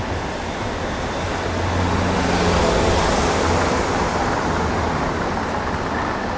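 City street traffic noise, swelling as a motor vehicle passes about two to three seconds in.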